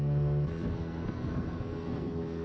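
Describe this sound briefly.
Wind buffeting the microphone over small waves washing on the shore.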